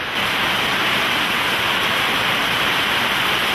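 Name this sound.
rain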